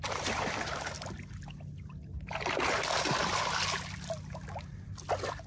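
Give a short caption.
A hooked smallmouth bass thrashing and jumping at the surface beside the boat, splashing the water in several separate bursts.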